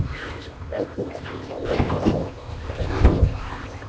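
Water lapping and washing against the hull of a small boat drifting at sea, a low, steady wash.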